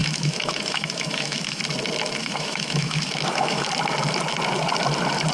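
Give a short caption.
Muffled, steady rushing and sloshing of water heard through an underwater camera's housing.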